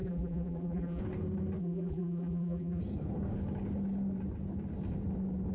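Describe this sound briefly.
Cabin noise inside a SVARZ-MAZ-6235.00 trolleybus.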